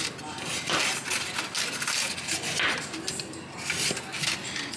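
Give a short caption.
Aluminium foil around a potato being handled: scattered sharp crackles and clicks while the potato is pricked with a knife.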